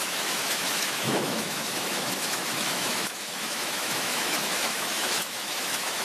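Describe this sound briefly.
Hailstorm with heavy rain: a dense, steady hiss of hailstones and rain hitting wet pavement.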